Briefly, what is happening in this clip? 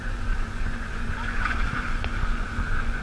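Wind on the microphone and water slapping against a pedal catamaran's floats, with the steady drone of a distant motorboat towing a banana boat.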